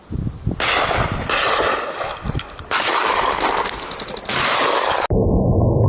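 A pheasant flushes with a clatter of wings, followed by two blasts from a double-barrelled shotgun about a second and a half apart. Near the end the sound turns muffled and low.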